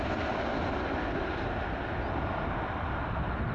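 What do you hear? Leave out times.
Jet airliner landing: a British Airways Airbus A321 on approach.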